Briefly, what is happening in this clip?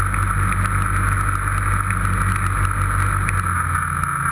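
2006 Yamaha Rhino 660's single-cylinder four-stroke engine running steadily under way at road speed.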